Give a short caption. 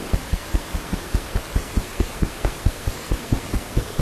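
Fingertips tapping the EFT under-arm point on the side of the ribcage through a shirt.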